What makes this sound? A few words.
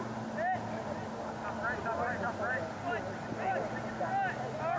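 crowd voices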